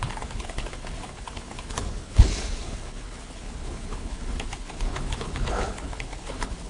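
Computer keyboard typing: faint, scattered keystrokes, with one louder knock about two seconds in.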